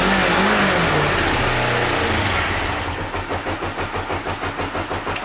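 2009 Kawasaki Ninja 500R's parallel-twin engine revved with a couple of throttle blips, then dropping back to a pulsing idle that cuts off suddenly near the end.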